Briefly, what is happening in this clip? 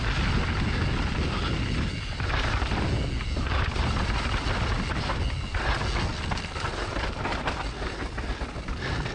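Mountain bike riding down a dirt and rock forest trail: tyres rolling and the bike rattling over the rough ground, with a constant low rumble of wind buffeting the action camera's microphone.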